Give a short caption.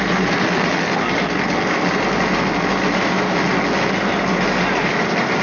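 Electric automatic wall-rendering machine running as it climbs its mast and plasters the wall: a steady mechanical whir with a constant hum underneath.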